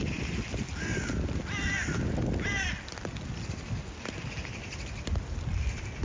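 A bird calls three times in quick succession, between about a half and two and a half seconds in, each call short and falling in pitch. Beneath the calls is a steady low rumble with a few scattered ticks.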